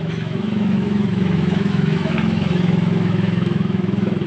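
A small engine running steadily at idle, its low pulsing hum rising and falling slightly in speed.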